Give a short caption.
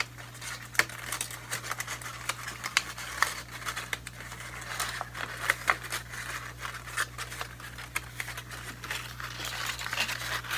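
A sheet of paper being handled and creased into pleated origami folds, giving irregular crinkling and scratching rustles with small clicks.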